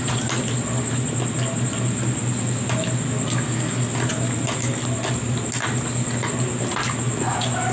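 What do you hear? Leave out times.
Close-up eating sounds: wet chewing, lip smacks and small sharp clicks as roast chicken is pulled apart and eaten by hand, over a steady low hum.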